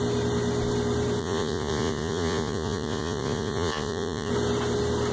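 Steady electrical hum, with one sharp click about three and a half seconds in as the beer tap's faucet is shut.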